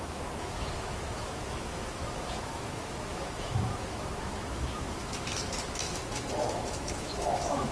A typical day in the neighourhood. Cars passing by, pedestrians walking, dogs barking... Recorded with Zoom H2n (MS, on a tripod).
Koprivničko-križevačka županija, Hrvatska, October 2020